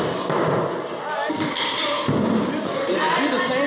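Throwing axe hitting wooden plank target boards: two sharp wooden knocks, the second, a little past two seconds in, the heavier thud.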